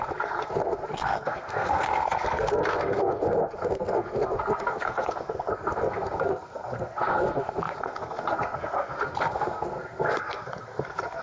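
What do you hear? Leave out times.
Muffled rush of water with many small knocks and clicks, heard through a waterproof camera housing moving underwater.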